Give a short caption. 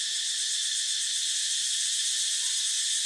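Steady insect chorus: a loud, continuous high-pitched buzz that holds without a break.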